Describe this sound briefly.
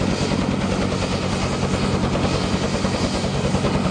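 AH-1 Cobra attack helicopter's turbine engines spooling up at start-up, a strong whine that climbs slowly in pitch.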